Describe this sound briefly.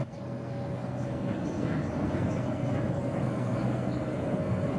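Single-drum road roller (soil compactor) running steadily on a dirt site, its diesel engine carrying a steady high whine.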